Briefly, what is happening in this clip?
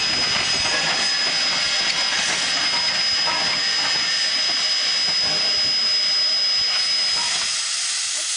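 Geared Climax steam locomotive rolling slowly with a low rumble and scattered clanks.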